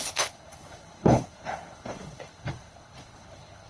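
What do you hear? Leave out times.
Hand-twisted spice grinder grinding salt.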